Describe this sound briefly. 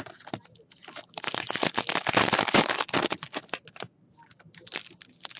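Foil trading-card pack wrappers crinkling and tearing open in several bursts of loud crackling, with short pauses between.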